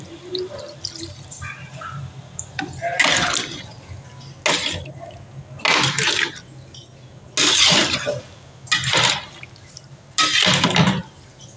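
A metal spoon stirring and scooping coconut-milk vegetable soup (sayur lodeh) in a metal wok, the liquid sloshing and splashing in about six short bursts in the second half.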